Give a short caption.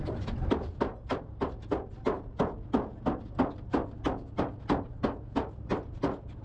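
Hand hammer striking thin steel sheet laid over a steel bar, forming the shell of a water tank.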